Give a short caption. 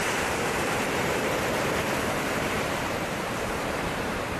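Sea waves washing onto the shore.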